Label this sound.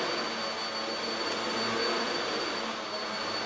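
machine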